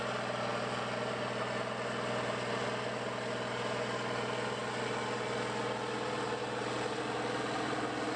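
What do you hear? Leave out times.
Allis-Chalmers 7580 four-wheel-drive tractor's turbocharged six-cylinder diesel running steadily under load while it pulls tillage tools through corn stubble.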